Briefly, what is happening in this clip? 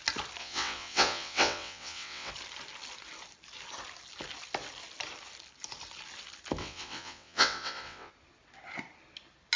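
A moist, crumbly bread batter of vegetables, grains and flour being mixed by hand in a stainless steel bowl: continuous rustling and squelching, with scattered sharp taps against the bowl.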